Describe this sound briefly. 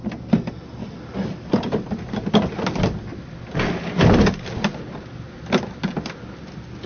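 A flat-screen TV's plastic back panel being turned and shifted on a concrete slab: irregular knocks and clicks with several longer scraping slides of plastic on concrete.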